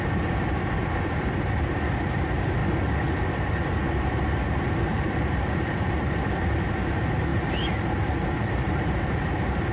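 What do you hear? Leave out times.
Inside a KiHa 261 series 5000 diesel railcar: the diesel engine and running gear make a steady, loud drone, with low rumble and several constant engine tones that neither rise nor fall.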